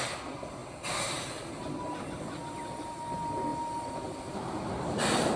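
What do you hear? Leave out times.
NSW Z27 class steam locomotive 2705 starting off slowly.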